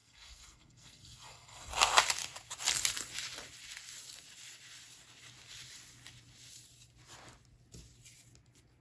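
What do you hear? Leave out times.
Dry dark floral foam being broken and crumbled by hand.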